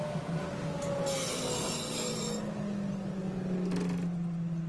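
Laguna C-Flux 3 hp cyclone dust collector running with a steady hum whose pitch slowly sinks, with a burst of hiss about one and a half seconds in.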